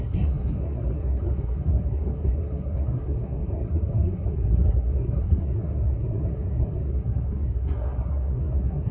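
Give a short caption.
Steady low running rumble inside the cabin of an Odakyu 60000-series MSE Romancecar electric train under way, with faint voices mid-way.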